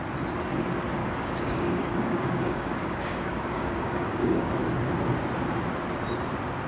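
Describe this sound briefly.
Small birds chirping now and then, in short high calls, over a steady distant outdoor rush.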